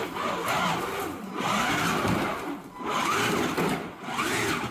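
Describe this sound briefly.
The Power Wheels Jeep's four 887 brushed electric motors and their gearboxes whining as it drives.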